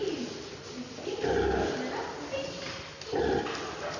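Pigs grunting at a sow's udder while her piglets suckle, with three grunting calls spaced about a second and a half to two seconds apart.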